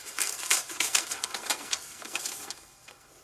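A paper envelope being torn open and handled: a run of quick crackling tears and paper rustles for about three seconds, then quieter, with one more rustle near the end.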